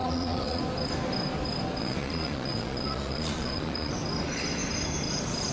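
The last held note of a muezzin's call to prayer fades out in the first second. After it a steady background hiss remains, with a high, rapid, evenly pulsing chirp like a cricket's.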